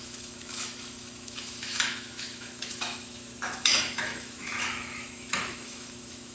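Irregular knocks and clatters of a mountain bike's metal frame and loose parts being handled and lifted onto a hanging repair stand, the loudest about four seconds in, over a steady low hum.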